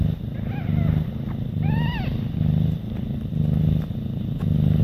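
Persian cat purring in a slow, even rhythm, about one breath a second, with newborn kittens nursing. A kitten gives two short, high mews that rise and fall, about one and two seconds in.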